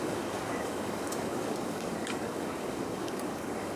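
Steady outdoor background noise with two faint clicks, about one and two seconds in.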